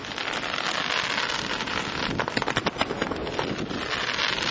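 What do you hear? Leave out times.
Professional fireworks display: a continuous rapid run of bangs and crackling from bursting aerial shells.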